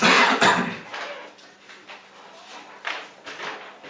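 A person coughing twice in quick succession, loud, then a few fainter short sounds.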